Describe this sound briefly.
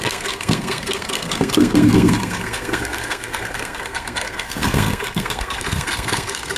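Clockwork motor of a toy boat running, a fast steady mechanical whirr.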